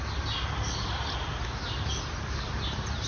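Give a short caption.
Small birds chirping repeatedly in short, irregular notes, over a steady low rumble like wind on the microphone.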